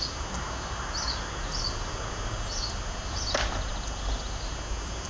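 A small bird chirping repeatedly, short high chirps about every half second, over a steady low rumble. One sharp click sounds about three and a half seconds in.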